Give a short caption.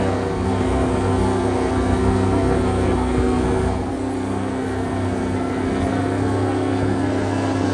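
Airboat engine and propeller running, a loud steady drone.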